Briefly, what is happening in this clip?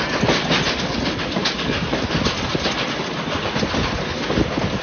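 A passenger coach of a steam-hauled train running along the track.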